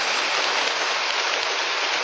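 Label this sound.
model steam locomotive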